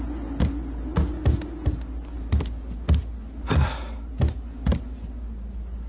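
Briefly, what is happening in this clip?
About a dozen sharp smacks and thuds at uneven intervals, like the blows of a filmed fist fight, over a low steady hum.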